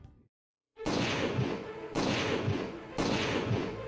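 Gunshots about once a second after a brief silence, each a sharp report followed by a ringing tail.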